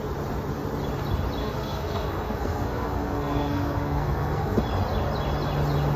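Honeybees buzzing around an open hive: low steady hums that swell and fade as bees fly close. Faint bird chirps sound in a few short runs in the background.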